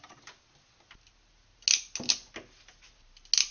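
Sharp clicks of a hand wiring tool closing and opening on stranded wire ends. They come in three quick pairs, about a second and a half apart.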